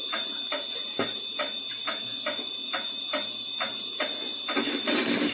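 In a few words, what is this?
ticking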